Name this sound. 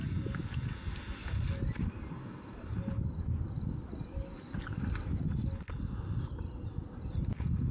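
wind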